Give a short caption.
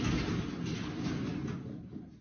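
A large door rolling along its track in two long rattling runs.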